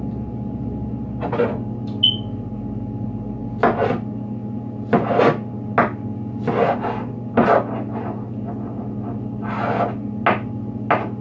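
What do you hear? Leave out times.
Kitchen knife slicing onion.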